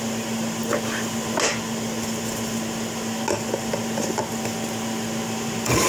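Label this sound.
juicer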